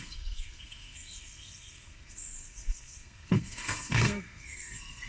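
Wooden batten frame pieces knocking twice, a little under a second apart, as they are set and balanced in place, over faint birdsong.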